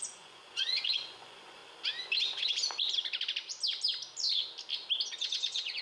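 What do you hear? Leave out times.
European goldfinch singing: long runs of rapid, high twittering chirps and trills, broken by a few short pauses.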